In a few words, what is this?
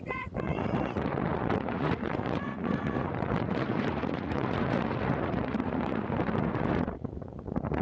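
wind noise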